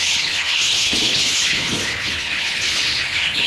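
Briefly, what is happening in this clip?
Many budgerigars chattering at once: a dense, steady mass of overlapping chirps.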